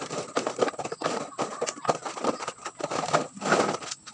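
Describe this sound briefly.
Empty plastic bottles crackling and clattering as they are handled and stuffed into a woven plastic sack.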